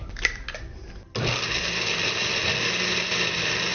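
A few light clicks of eggs being cracked into a blender jar. Then, about one and a half seconds in, a countertop blender switches on and runs steadily, blending fresh corn kernels and raw eggs into batter.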